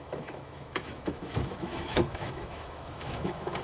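A few sharp wooden knocks and light scrapes as a wooden hive box used as a swarm trap is pushed and shifted into place on its wooden stand.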